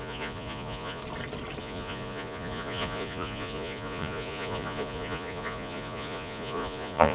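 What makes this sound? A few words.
simmering sauce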